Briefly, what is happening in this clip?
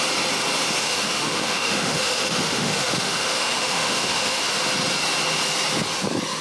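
Airbus A320's twin turbofan jet engines running at taxi idle as the airliner rolls in to the gate: a steady high whine over a broad rushing roar.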